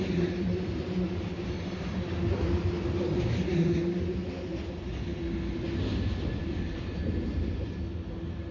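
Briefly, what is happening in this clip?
Loaded ethanol tank cars of a freight train rolling past on a curve: steel wheels rumbling and clicking over the rails, with a steady squealing whine from the wheels.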